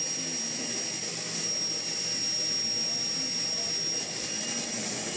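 Water rushing under pressure through an expandable garden hose, a loud steady hiss with a thin high whistle in it.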